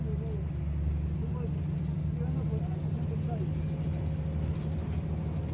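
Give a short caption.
Articulated bus-rapid-transit bus heard from inside the cabin.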